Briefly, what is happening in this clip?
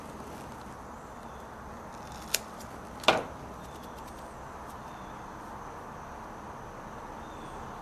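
Steady background hiss with a few sharp clicks and taps from hands working fly-tying tools and materials at the bench.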